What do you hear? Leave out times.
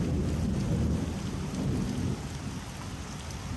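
Thunder during a rainstorm.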